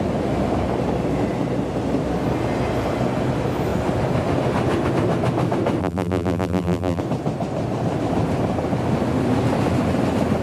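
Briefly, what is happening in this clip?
Autorack freight cars rolling past at speed: a steady rumble of wheels on rail, with spells of clickety-clack as the wheel sets cross rail joints.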